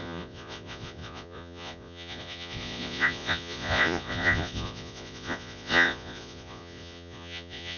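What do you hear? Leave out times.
Hands rubbing rice paper pressed over an inked fish to take a gyotaku print.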